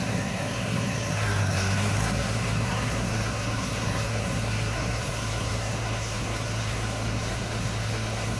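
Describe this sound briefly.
Diesel tractor engine of a John Deere 5050 E working hard under load, straining to drive out of deep mud.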